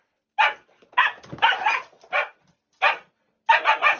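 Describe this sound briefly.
German Shepherd barking hard in long runs of rapid barks with short gaps.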